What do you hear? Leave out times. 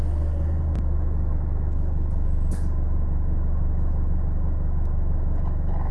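Inside a moving city bus: the engine's steady low drone with frequent small rattles and clicks from the bodywork.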